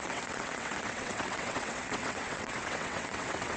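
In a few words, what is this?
rain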